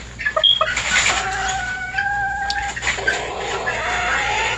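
Serama bantam chickens calling: a few short clucks, then two long drawn-out calls of about a second and a half each, the second rising in pitch near its end.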